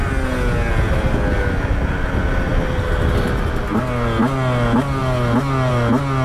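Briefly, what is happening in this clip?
KTM 125 EXC two-stroke single-cylinder engine revving hard under way. The pitch climbs through each gear and drops at every shift.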